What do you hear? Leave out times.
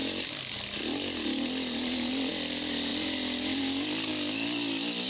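Off-road dirt bike engine on the rider's own bike, revving up and down over and over with the throttle on a rough trail, with scattered knocks and clatter from the bike over rocks.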